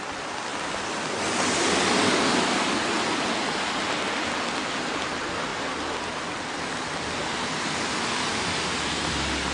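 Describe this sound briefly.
Steady rain falling.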